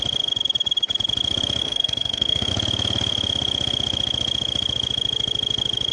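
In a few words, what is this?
toy trumpet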